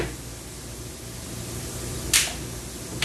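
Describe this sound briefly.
Knocks and clicks of metal transmission parts and hand tools being handled as the valve body comes off a Lexus LS 460's 8-speed automatic transmission.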